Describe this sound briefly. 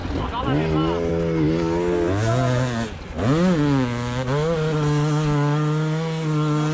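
Enduro dirt bike engine idling steadily.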